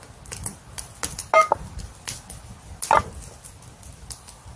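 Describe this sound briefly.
Kitchen knife chopping fresh rosemary on a wooden cutting board.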